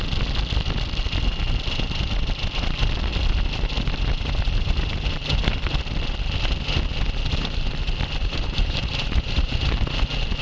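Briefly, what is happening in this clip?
Classic motorcycle riding along at steady road speed: the engine running under a constant rumble of wind on the microphone.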